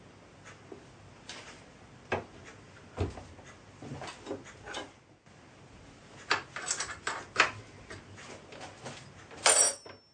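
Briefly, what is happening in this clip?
Myford lathe worked by hand for screwcutting: scattered clicks and knocks as the crosslide and leadscrew controls are handled.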